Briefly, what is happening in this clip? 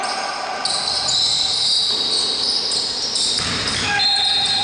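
Basketball game sounds on a hardwood gym court: sneakers squeaking in short high chirps as players run and cut, the ball bouncing, and players calling out.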